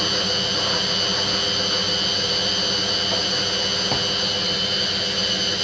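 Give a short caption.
Hoover front-loading washing machine on a delicate cycle, its motor running the drum with a steady high-pitched whine over a low hum.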